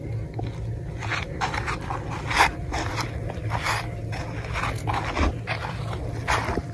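Footsteps crunching on dry gravelly dirt: irregular steps, about one or two a second.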